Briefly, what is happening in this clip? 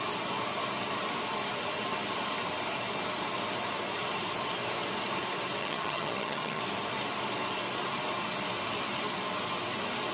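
Late-1970s Maytag A806 top-loading washing machine running through its cycle, giving a steady, even noise with no clear rhythm.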